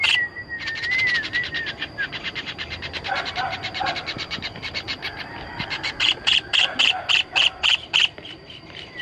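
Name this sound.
kingfisher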